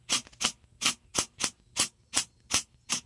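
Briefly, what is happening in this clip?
MIG welder tacking a patch into a steel dash panel.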